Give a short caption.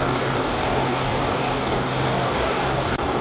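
Diesel engines of Caterpillar sideboom crawler tractors running steadily.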